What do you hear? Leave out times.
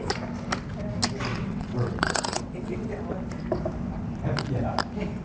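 Sharp clicks of clay poker chips being handled at the table.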